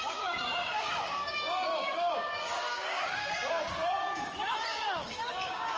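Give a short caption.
Basketball being dribbled and many sneakers squeaking on the wooden court, with players shouting.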